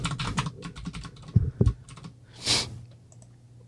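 Quick typing on a computer keyboard for about a second, then two single clicks and a short hiss about two and a half seconds in.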